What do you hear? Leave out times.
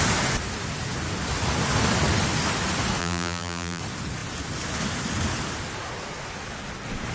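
Sea surf, a rushing wash that swells and eases in slow waves.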